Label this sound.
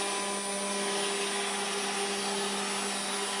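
CNC router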